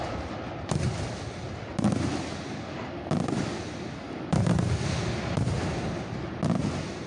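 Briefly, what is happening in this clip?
Aerial firework shells bursting in a display.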